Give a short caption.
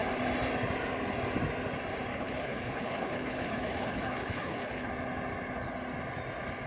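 T-150K tractor's diesel engine working hard under load while pulling a field cultivator.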